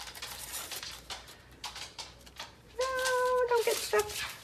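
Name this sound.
tissue paper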